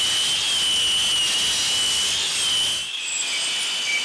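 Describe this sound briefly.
Variable-speed angle grinder with an abrasive disc grinding down a weld bead on aluminium tube: a steady high motor whine that wavers slightly under load, over a rough grinding hiss, with a few brief dips.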